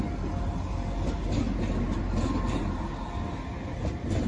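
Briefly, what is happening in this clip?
Transport for Wales diesel multiple unit running past along the platform, its wheels clicking over the rail joints.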